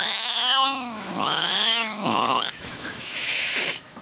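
Domestic cat yowling: three long, wavering calls, the first the loudest and falling in pitch, then a breathy noise near the end.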